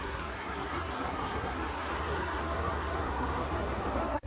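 Distant highway traffic: a steady rush of tyre noise that swells gradually as vehicles pass, then cuts off suddenly near the end.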